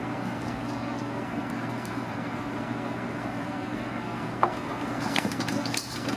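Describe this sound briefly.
Squash wedges tossed by gloved hands in a stainless steel bowl, with scattered light clicks and scrapes against the metal, over a steady commercial-kitchen hum.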